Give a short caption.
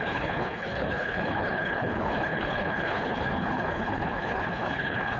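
Mitsubishi F-2 fighter's F110 turbofan running on the ground with a steady high whine.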